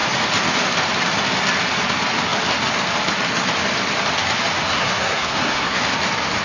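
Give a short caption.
Vintage Märklin HO model train, an electric locomotive hauling tinplate coaches, running on metal track with a steady rolling noise.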